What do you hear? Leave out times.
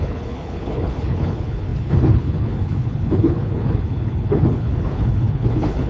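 Seoul Subway Line 4 electric train running between stations, heard from inside the car: a steady low rumble of wheels and running gear.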